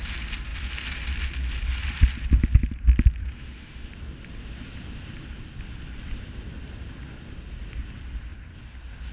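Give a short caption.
Skis sliding over groomed snow at speed, with wind rumbling on the camera's microphone.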